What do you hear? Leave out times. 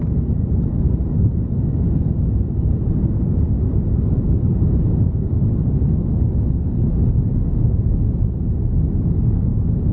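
Cabin noise of an Airbus A330-300 on its takeoff roll and liftoff: a loud, steady, deep rumble from the General Electric CF6-80E1 engines at takeoff thrust and the wheels on the runway, with a few faint clicks.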